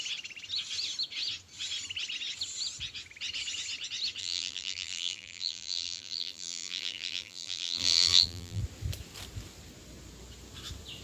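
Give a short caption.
Dense, rapid chattering of many sooty-headed bulbuls, the "kutilang ribut" MP3 lure call used to draw birds to lime sticks.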